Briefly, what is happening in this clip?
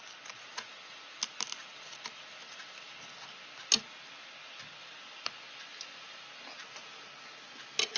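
Scattered small clicks and crunches of a kitchen knife cutting into a raw cucumber's skin.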